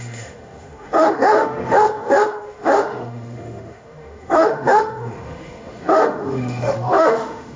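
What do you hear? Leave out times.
Pakistani bully kutta dog barking repeatedly, in bursts of several quick, loud barks separated by short pauses.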